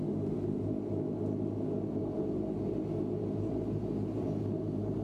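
Steady drone of a Bombardier Dash-8 Q400's Pratt & Whitney PW150A turboprop engines and six-bladed propellers, heard inside the passenger cabin as the plane taxis. A constant low hum runs under it.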